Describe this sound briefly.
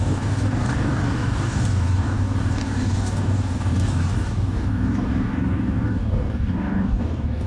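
ATV engine running with a steady low drone, under a rushing noise and scattered knocks.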